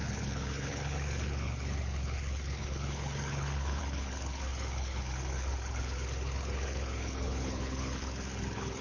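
Vibratory plate compactor running steadily: its small petrol engine drives the vibrating plate over a fresh layer of sand-and-gravel backfill to compact it. The sound is a loud, even engine hum that does not change.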